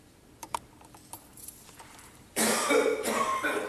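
A person coughing hard: a loud, rough fit that breaks out suddenly about two and a half seconds in and lasts just over a second, in two bursts. Before it, a few faint small clicks.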